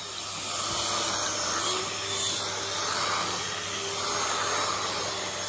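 Corded Dyson vacuum cleaner running on carpet, a steady motor whine that wavers slightly in pitch and loudness as the cleaner head is pushed back and forth.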